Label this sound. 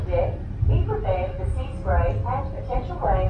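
ferry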